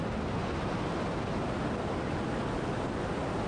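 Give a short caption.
Surf breaking and washing against the rocks, with wind buffeting the microphone.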